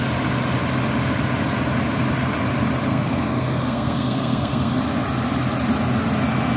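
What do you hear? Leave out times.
New Holland combine harvester running steadily while harvesting rice, a constant engine sound that stays the same throughout.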